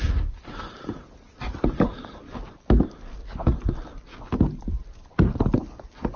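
Footsteps on the snow-covered plank deck of a suspension footbridge: a series of thuds and knocks, roughly one a second.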